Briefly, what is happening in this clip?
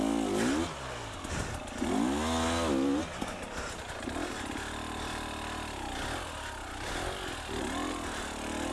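Two-stroke enduro dirt bike engine revving hard in repeated bursts.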